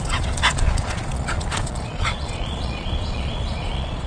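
A dog giving a quick series of short, sharp play barks and yips over the first two seconds.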